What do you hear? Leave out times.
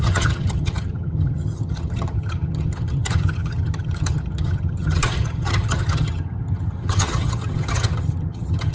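Lionel O gauge model trains running on metal track.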